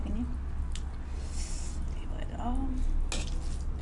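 Eating sounds: a metal spoon clinking and scraping on a brass plate and rice being squished as it is mixed by hand, with one sharp clink about three seconds in.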